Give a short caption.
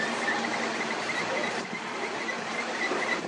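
Escalator running with a steady mechanical hum and rumble, over the continuous background noise of a busy pedestrian area.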